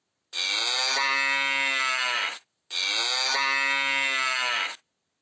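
A cow mooing twice: two long, even moos of about two seconds each, one right after the other.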